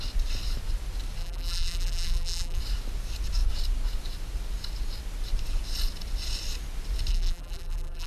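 Gloved hands scraping and scooping loose sandy soil and rubbing earth off a rusted relic: a string of short, irregular scratchy rustles over a low rumble.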